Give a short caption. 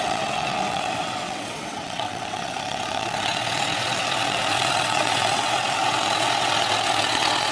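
Kubota M9540 tractor's four-cylinder diesel engine running steadily while the tractor pushes and grades soil with a front blade.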